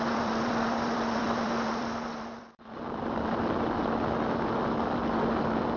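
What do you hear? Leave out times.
Onboard sound of a SkyHunter model plane's electric pusher motor and propeller running steadily at cruise: a constant hum under rushing wind noise.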